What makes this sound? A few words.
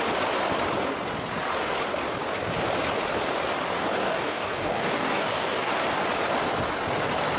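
waves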